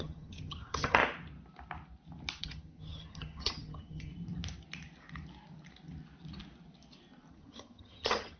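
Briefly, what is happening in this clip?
Close-up wet chewing and mouth smacking of a person eating rice with clam curry by hand, broken by irregular sharp clicks, a few of them louder.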